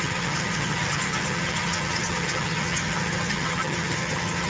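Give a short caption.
Saltwater aquarium's pump running with a steady low hum, and water flowing and bubbling through the tank, with scattered small ticks.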